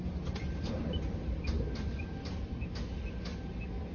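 Steady low rumble inside a truck cab, with irregular sharp clicks and faint short high chirps about twice a second.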